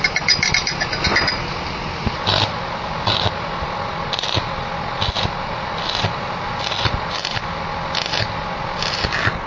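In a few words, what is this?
arc welding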